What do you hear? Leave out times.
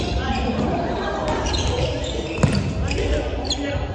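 Dodgeball practice in a gym: a ball repeatedly thudding on the wooden floor and being caught, with players calling out, all echoing around the hall.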